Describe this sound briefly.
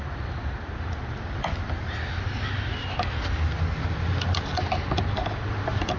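Sharp metal clicks and taps of needle-nose pliers working the linkage clips on an outboard's carburetor.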